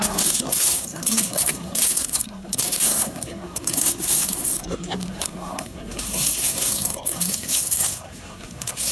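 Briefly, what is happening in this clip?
A heap of loose metal coins clinking and sliding as a wooden scoop digs through them and tips them back, a dense run of clinks throughout.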